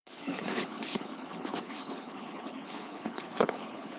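Steady high-pitched cricket trill, with a few faint clicks and knocks.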